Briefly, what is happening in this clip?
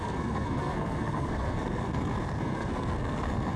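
Freefall wind rushing over a skydiver's helmet-mounted camera microphone, a loud, steady noise.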